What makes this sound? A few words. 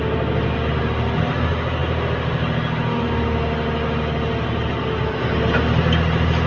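excavator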